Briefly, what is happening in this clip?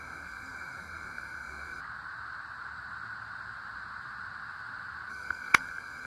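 Steady hiss.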